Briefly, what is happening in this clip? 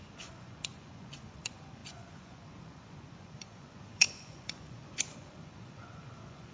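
Short, sharp scraping strokes of a hand-held metal edge worked close to the ground.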